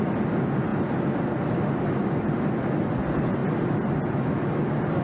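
Steady cabin noise inside a jet airliner in cruise flight: an even, unbroken rush of engine and airflow noise.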